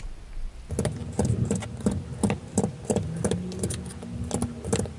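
A hand piercing tool punching holes through a paper template and patterned card into a foam mat. It makes a run of small sharp clicks, about three or four a second, starting about half a second in.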